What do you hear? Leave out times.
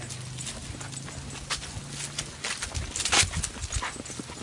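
Footsteps crunching and rustling through dry fallen leaves, an uneven run of soft crackles.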